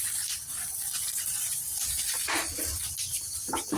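Fresh green beans being snapped and trimmed by hand: scattered small crisp snaps and clicks, several a second.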